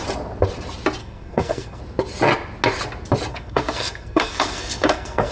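A utensil scraping and tapping against a pot and bowl as cooked couscous is scooped out and transferred, in irregular strokes about two a second.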